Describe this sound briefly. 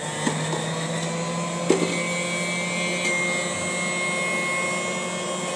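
Panasonic MJ-J176P juicer's motor running steadily with a grinding whir.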